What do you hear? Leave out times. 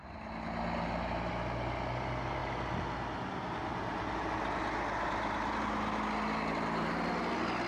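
Two American conventional semi-trucks with open exhaust stacks pulling away one after the other. Their diesel engines rise in pitch through each gear and drop back at every upshift.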